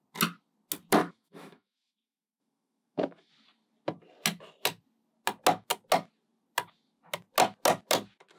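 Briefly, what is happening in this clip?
Small magnetic balls clicking sharply as slabs of them are snapped onto a growing structure, in quick runs of clicks with short pauses between.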